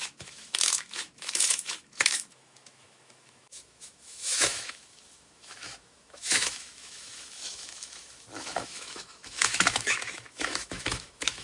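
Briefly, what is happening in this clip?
Hands kneading, folding and stretching slime.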